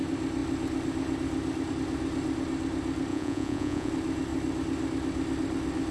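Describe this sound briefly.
Heavy diesel truck engine running at a steady speed close by, a constant drone with a fast even pulse.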